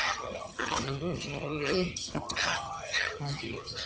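Small dog vocalising while it play-fights with a person's hands: a sharp yap just after the start and another a little after two seconds, with wavering whines and growly sounds between them.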